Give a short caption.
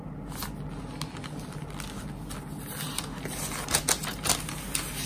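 Hands handling plastic-sleeved slogan banners and a clear zip pouch.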